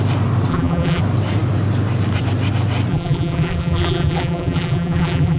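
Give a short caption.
A terry-cloth towel rubbing over a grey Puma suede sneaker in short, irregular scratchy strokes, over a steady low hum.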